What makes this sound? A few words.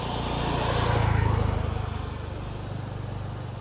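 motor vehicle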